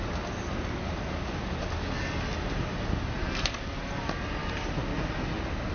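Steady rumble of street traffic, with a few sharp clacks of skateboards hitting the pavement, the clearest a little past halfway.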